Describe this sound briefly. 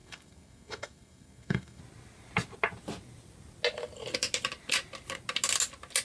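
A plastic bottle and a plastic bowl being handled on a wooden workbench: scattered clicks, knocks and rustles.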